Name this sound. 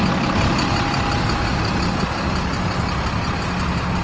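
bus engine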